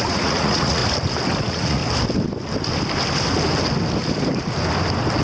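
Wind buffeting the microphone over the rush of river current and splashing paddle strokes around a tandem canoe moving through choppy water, with a steady high hiss over it all.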